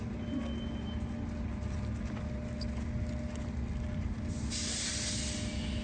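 Steady low rumble and hum of engine or traffic noise, with a loud burst of hissing about four and a half seconds in that lasts about a second and a half.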